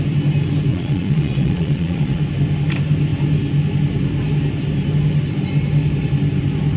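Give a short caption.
Steady low hum and rumble inside an airliner cabin on the ground, with a few faint clicks.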